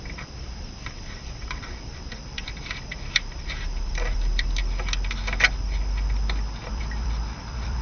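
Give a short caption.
Small, scattered clicks and ticks of fingers handling a small electrical switch and its wire ends, coming in short clusters.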